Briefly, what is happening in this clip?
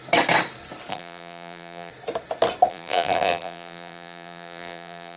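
Dishes and cutlery being handled, clinking and knocking at irregular intervals.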